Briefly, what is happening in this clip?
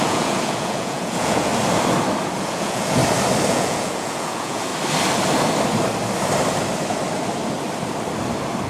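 Small sea waves breaking and washing against rocks and a shingle shore.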